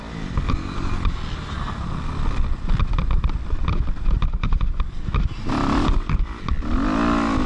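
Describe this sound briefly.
Kawasaki KX250F motocross bike engine heard from on board, revving up and down hard through the gears.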